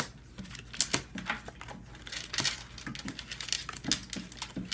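Bicycle playing cards being dealt one by one onto a wooden surface: an irregular run of sharp, papery clicks and snaps, a few a second, as each card comes off the deck and lands.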